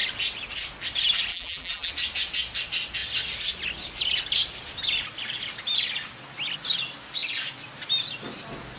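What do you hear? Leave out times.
Budgerigars chirping.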